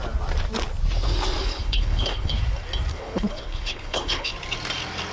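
Barbed wire being pulled by hand through the steel rollers of a barbed wire dispenser: scattered clicks, scrapes and light metallic clinks of wire on metal, over a low rumble.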